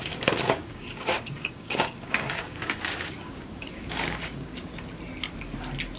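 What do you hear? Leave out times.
Close-up mouth sounds of chewing food.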